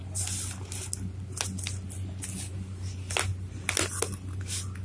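Pen writing on notebook paper in a few short scratchy strokes, with a couple of sharp clicks from the notebook being handled, over a steady low hum.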